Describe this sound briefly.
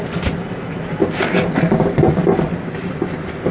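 Silicone spatula stirring thick caramel in a pot.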